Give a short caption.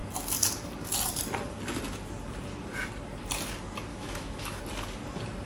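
A person chewing and crunching food up close.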